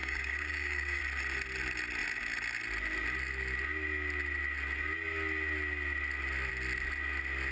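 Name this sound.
snowmobile engine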